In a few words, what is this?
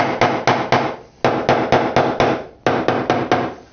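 mallet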